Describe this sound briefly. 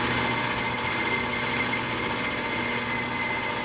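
Drilling machine running steadily as its twist drill bores a tap hole for a 1/4-20 thread in an aluminium plate.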